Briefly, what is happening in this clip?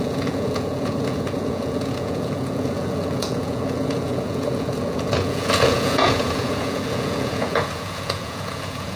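Food frying in a metal wok with a steady sizzle.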